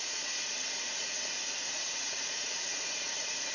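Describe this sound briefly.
Steady hiss from a lab test rig working on a black plastic motorcycle part.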